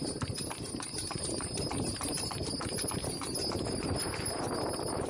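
A mule's hooves clip-clopping on asphalt as it pulls a cart, with the cart rattling along behind. The sound starts suddenly just after the start.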